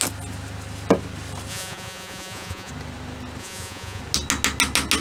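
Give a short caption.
Hammer blows driving a glued wooden wedge into a hatchet's eye.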